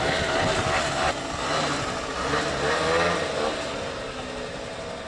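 Small motor scooter engine revving up as it pulls away, then fading gradually as it rides off.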